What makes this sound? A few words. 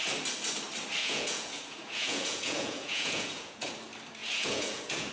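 hand truck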